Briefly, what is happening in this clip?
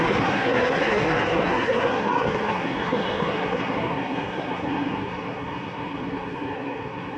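Delhi Metro electric trains running alongside the platform, their motors giving a whine of several tones over rumbling wheel noise. The whine fades as the first train pulls away.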